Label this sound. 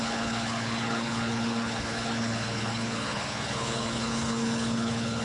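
hum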